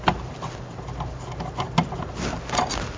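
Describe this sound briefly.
A few faint, scattered clicks and taps of a plastic outlet wall plate being handled and pulled off the wall.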